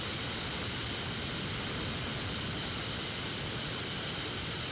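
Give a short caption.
GTR flexwing microlight in flight: its engine and propeller running steadily under heavy wind rush over the camera, making a loud, unbroken roar.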